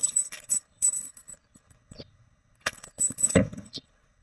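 Fabric squares being handled and laid down on the sewing work table: light crinkly rustling and small clicks, with a sharp click near three seconds in and a fuller tap just after.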